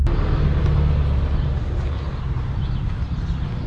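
Mitsubishi Lancer Evolution's turbocharged four-cylinder engine running with a steady low hum, heard from inside the cabin.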